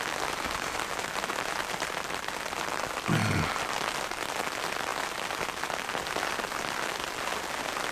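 Heavy rain falling on the fabric canopy of a fishing brolly overhead: a steady hiss full of small ticks from the drops. A brief low hum comes about three seconds in.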